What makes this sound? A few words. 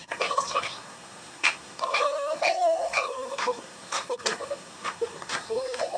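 knife chopping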